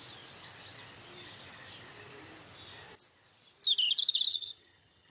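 Birds chirping and calling over a steady outdoor hiss. The hiss cuts off about two and a half seconds in, and a louder run of quick chirps follows.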